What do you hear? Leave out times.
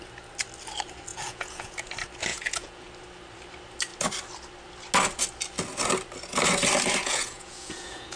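Thick built-up freezer frost being scraped and chipped off the walls of a freezer compartment with a small hand tool.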